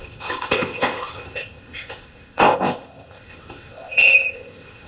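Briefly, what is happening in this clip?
Cutlery and tableware clinking on plates and glasses at a meal table, in scattered knocks and clinks.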